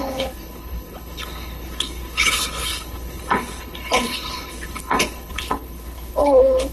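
Eating at the table: close-up chewing and mouth noises with a few sharp clicks of forks against plates, and a short hummed or voiced sound near the end.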